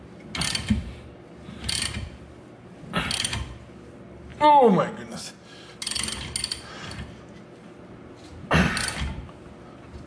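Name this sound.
ratchet wrench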